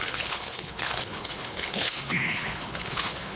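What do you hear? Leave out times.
Paper and plastic wrapping being cut and torn off a glass bottle: a dense run of crinkling and tearing.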